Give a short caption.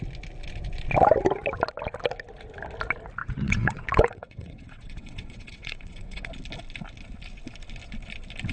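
Underwater sound picked up by a camera in the sea.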